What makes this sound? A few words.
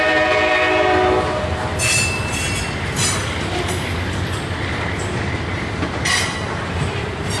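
train horn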